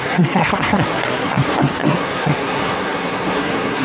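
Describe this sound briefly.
Steady rush of creek water as a Toyota Tacoma pickup drives through the shallow stream, its engine running under the water noise.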